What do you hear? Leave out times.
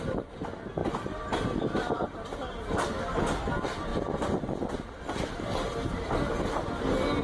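Footsteps on a leaf-littered forest trail: irregular crunching knocks at about walking pace, with rustling handling noise from a handheld camera.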